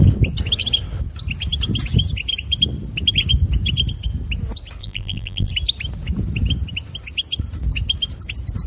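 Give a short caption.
European goldfinch twittering: a fast, nearly continuous run of short high chirps and trills, over a low rumble.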